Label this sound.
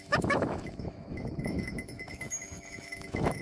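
livestock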